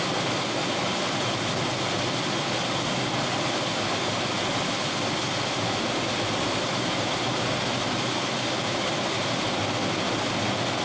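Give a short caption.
Steady rushing noise of tropical-storm wind and a rough, whitecapped sea, unbroken and even, with no distinct engine or other events standing out.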